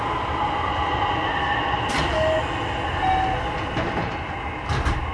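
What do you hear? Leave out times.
Running sound inside a JR West 207 series 1000-subseries electric train's motor car: motor whine slowly falling in pitch as the train slows, over steady wheel-and-rail rumble.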